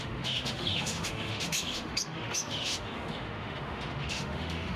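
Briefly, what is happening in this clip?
Many caged parrots in an aviary, cockatiels and rose-ringed parakeets, chirping and calling: a dense, constant overlap of short high chirps.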